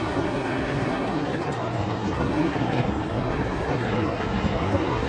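Sea surf washing and churning among shoreline rocks, with a steady wind rumble on the microphone.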